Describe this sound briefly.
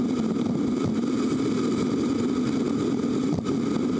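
Steady rumble of wind and road noise on a camera mounted on a moving hybrid bicycle.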